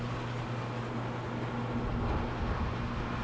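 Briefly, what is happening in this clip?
Electric automatic copper wire stripper running steadily with a constant motor hum while heavy insulated wire feeds through its blades.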